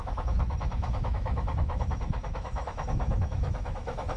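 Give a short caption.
Narrow-gauge steam train approaching and running close past beneath, the locomotive working with a fast rhythmic beat and its carriages rattling over the rails.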